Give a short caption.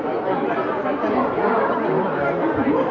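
Chatter of many overlapping voices, with no single speaker standing out.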